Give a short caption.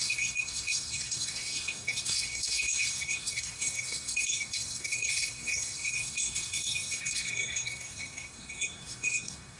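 Goat bells tinkling irregularly as goats walk and browse through dry brush, with twigs rustling and snapping.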